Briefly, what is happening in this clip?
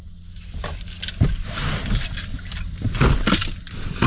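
A driver getting into a pickup truck: sharp knocks, clicks and keys jingling as he climbs in and settles in the seat.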